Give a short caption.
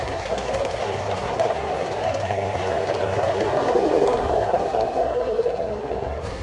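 Model electric train, a locomotive with coaches, running along the layout's track.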